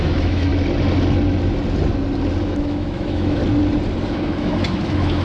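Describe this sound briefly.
Yamaha 115 four-stroke outboard motor running steadily, driving the skiff through the water, with an even low hum and a steady tone above it.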